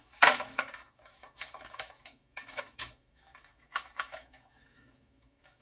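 Plastic clicks and knocks from a Maisto Tech 2.4 GHz pistol-grip RC transmitter being handled and turned over in the hands: one sharper clack about half a second in, then a handful of lighter irregular clicks over the next few seconds.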